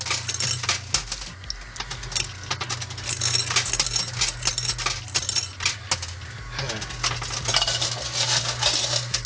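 Quarters clattering and clinking in a coin pusher machine: a dense run of quick metallic clicks over a steady low hum. This is a bonus-hole payout, a lot of quarters dropping.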